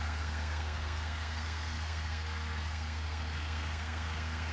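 Galion 118B motor grader's diesel engine running steadily under working load, a constant low drone.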